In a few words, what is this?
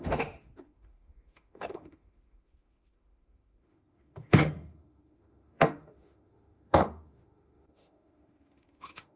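glass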